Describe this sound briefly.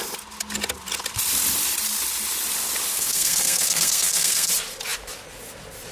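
Sandpaper rubbing on a wooden wa knife handle of olive wood and bulloak: short scratchy strokes with a sandpaper sheet.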